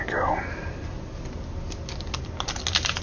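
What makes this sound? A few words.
card pack wrapper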